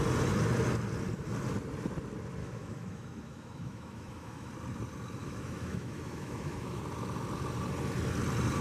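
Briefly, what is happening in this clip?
1987 Cadillac Brougham's 307 cubic-inch (5.0 L) V8 idling steadily, heard close over the open engine bay.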